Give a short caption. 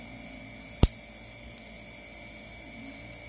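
Night-time chorus of crickets: a steady, high-pitched trilling at two pitches that holds unchanged.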